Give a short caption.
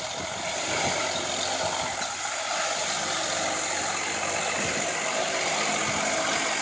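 Tractor engine running steadily with a Maschio Gaspardo Scorpion chopper cutting Napier grass.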